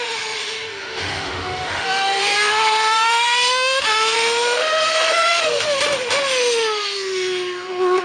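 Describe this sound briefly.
Formula 1 cars' 2.4-litre V8 engines at high revs, several cars passing in turn. The pitch climbs in quick steps as they accelerate through the gears and sweeps down as they brake and slow for corners.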